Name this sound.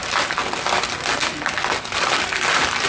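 plastic bag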